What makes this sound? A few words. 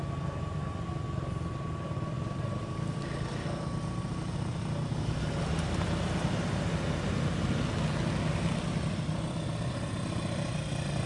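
car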